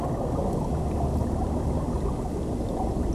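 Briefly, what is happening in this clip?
Stream water flowing over a rocky bed, heard from underwater: a steady low rumble and gurgle with little above the low range.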